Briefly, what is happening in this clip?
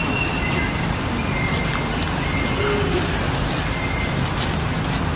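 Outdoor ambience of insects chirping in short, repeated trills over a steady high-pitched whine and a background rush.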